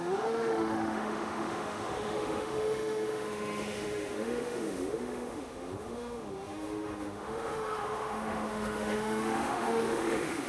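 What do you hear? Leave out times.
Kawasaki 750 STS jet ski's two-stroke twin engine running hard as the craft carves turns on the water.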